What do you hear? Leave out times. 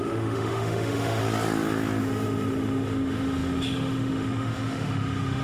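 An engine running steadily throughout, its pitch drifting slightly up and down.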